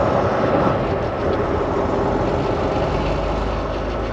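Steady engine and road noise heard inside the cab of a Volvo semi truck as it drives.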